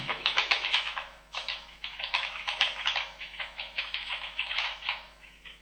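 Typing on a computer keyboard: a quick, irregular run of faint keystrokes with a short pause about one and a half seconds in.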